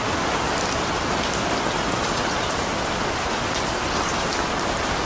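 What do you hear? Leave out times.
Steady rainfall: an even hiss of rain with scattered sharp drop ticks.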